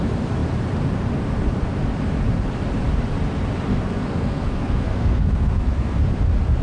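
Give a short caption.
Ocean surf breaking and washing onto a sand beach.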